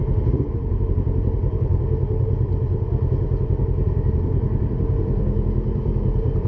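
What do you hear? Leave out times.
Polaris 1000 XP UTV's twin-cylinder engine running while it is driven on a trail.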